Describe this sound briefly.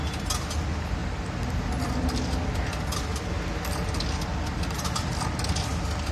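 Coins clinking and rattling as they are fed one by one into a ferry token vending machine, with many irregular sharp metallic clicks. A steady low rumble runs underneath.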